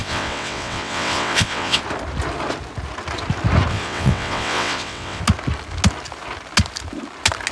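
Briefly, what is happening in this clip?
Machete chopping a goat head on a wooden chopping block.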